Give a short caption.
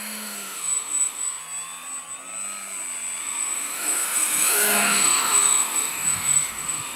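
Electric motor and propeller of a foam Nutball RC plane whining, the pitch rising and falling with the throttle as it manoeuvres low.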